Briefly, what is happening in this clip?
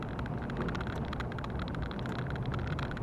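Steady running of a lorry's diesel engine together with tyre and road noise, heard from inside the cab while cruising on a motorway.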